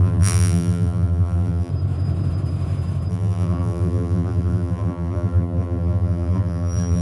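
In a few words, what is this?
freight train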